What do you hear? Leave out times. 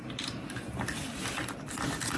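Small metal tool-handling sounds.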